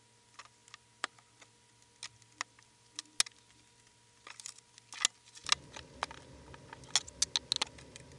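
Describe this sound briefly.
Airsoft AK-47 being taken apart by hand: irregular clicks, knocks and clatter of metal and plastic parts handled and set down on a wooden workbench.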